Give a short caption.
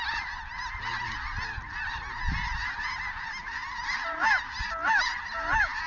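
A large flock of snow geese calling overhead, a dense steady mass of honking.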